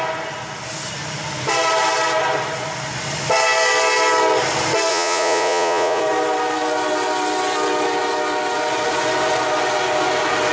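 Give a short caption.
Freight train's locomotive air horn sounding for a grade crossing in three blasts.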